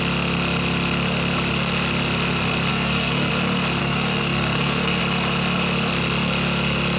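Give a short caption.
Sig Kadet Senior RC model airplane's engine running loud and steady, heard from a camera on the airframe.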